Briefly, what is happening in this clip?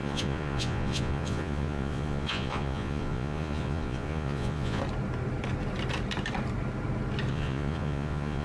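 Art supplies being handled: scattered clicks and taps as a metal pencil tin, a plastic pencil pack and cardboard paint boxes are picked up and set down.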